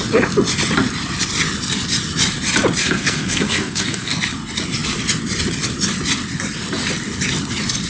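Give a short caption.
An alcohol-and-chlorhexidine wipe scrubbed back and forth over the skin of a practice arm by a gloved hand: a faint, irregular rubbing and scuffing.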